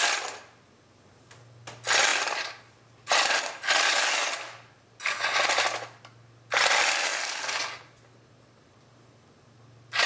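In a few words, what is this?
RC tank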